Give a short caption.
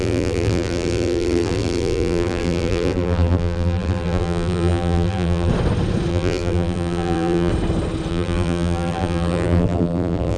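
Realtree RT200 mini bike's 196cc single-cylinder engine, fitted with a Go Powersports stage 1 kit, a custom exhaust and a zip-tied governor spring, running under load as the bike is ridden, with wind on the microphone. The engine note holds steady.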